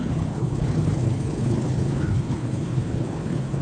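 Several small motorbike and scooter engines idling and pulling away in street traffic, a steady low hum.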